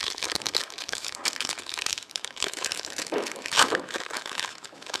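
Foil wrapper of a Pokémon trading card booster pack crinkling and tearing as it is opened by hand, loudest about three and a half seconds in.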